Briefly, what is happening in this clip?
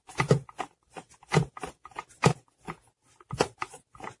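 A screwdriver turning out a screw from the plastic rear cover of a HOLT HT-IR steam iron: irregular short clicks and scrapes as the screw turns and the iron is handled.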